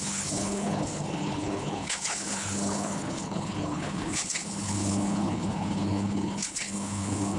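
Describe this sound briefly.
Automatic vertical form-fill-seal packing machine running while bagging rice: a steady motor hum.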